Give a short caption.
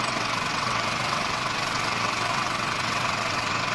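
An engine running steadily at constant speed.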